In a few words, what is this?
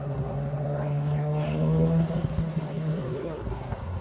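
motor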